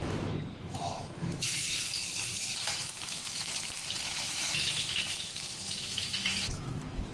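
Breadcrumb-coated tonguefish frying in hot oil in a pan: a steady sizzling hiss that starts about two seconds in and cuts off abruptly about a second before the end.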